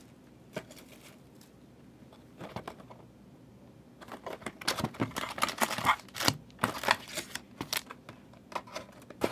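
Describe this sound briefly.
The plastic wrapping on a box of trading cards being torn off and crinkled, in irregular crackly bursts with pauses between them.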